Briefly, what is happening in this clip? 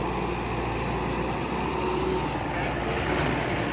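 Heavy construction machinery's diesel engine running steadily.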